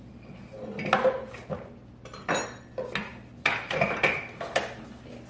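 Kitchen clatter: a handful of sharp knocks and clinks as utensils and things are set down and moved on a countertop and wooden cutting board, bunched between about a half and four and a half seconds in.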